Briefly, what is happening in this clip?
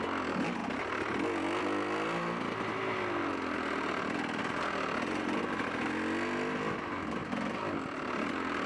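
Off-road dirt bike engine heard from the rider's position, its revs rising and falling constantly as the throttle is worked on a slow, rocky trail.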